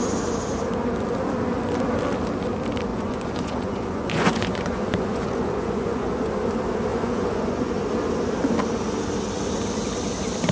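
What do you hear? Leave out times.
Many honeybees buzzing around an open hive: a steady, dense drone.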